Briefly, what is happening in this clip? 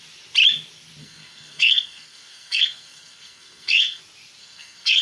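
Budgerigar calling.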